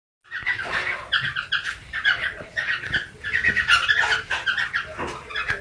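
Caged cockatiels giving a rapid run of short, scratchy chirps, several a second, starting about half a second in, the kind of calling heard during cockatiel mating.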